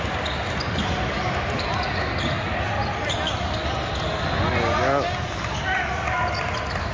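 Basketball game sound in a busy hall: a ball bouncing on the hardwood court over a constant din of crowd chatter, with some shouting about four and a half seconds in.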